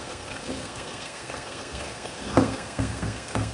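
Mutton masala sizzling in a wok as a wooden spatula stirs it, with several scrapes and knocks of the spatula against the pan from about two and a half seconds in.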